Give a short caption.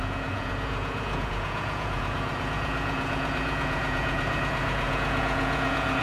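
Forklift engine idling steadily, slowly growing louder.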